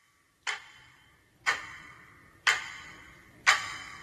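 Four sharp ticks, one each second, each a little louder than the last, every tick with a short ringing tail.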